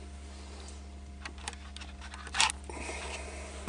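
Light handling of a wooden block clamped in a vice: a few faint ticks and a short scuff about two and a half seconds in, over a steady low hum.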